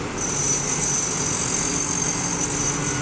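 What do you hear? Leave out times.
SANY hydraulic excavator's diesel engine running steadily under load as the boom and bucket work the mud.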